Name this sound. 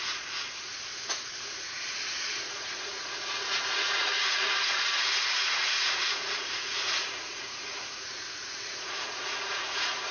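airbrush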